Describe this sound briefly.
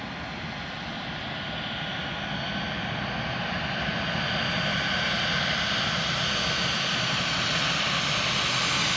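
Boeing 737-800 jet engines on final approach.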